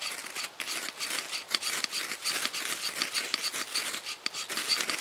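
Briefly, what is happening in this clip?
A knife scraping a ferrocerium fire steel in fast repeated strikes, throwing sparks onto dead pine needles that are slow to catch.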